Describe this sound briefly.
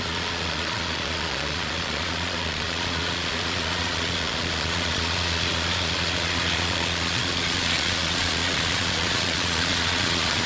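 Diesel freight locomotives working hard uphill: a lashup of two GE AC4400CWs and an EMD SD40-2 under heavy throttle, a steady engine drone that grows louder as the train approaches.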